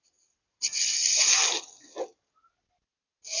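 Two bursts of scuffing, rustling noise as a person moves about: the first about half a second in and lasting about a second, the second shorter, near the end.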